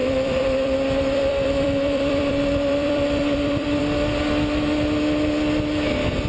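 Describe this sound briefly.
Kawasaki ZX-6R inline-four engine running hard at high revs over a steady rushing noise, its note climbing slowly.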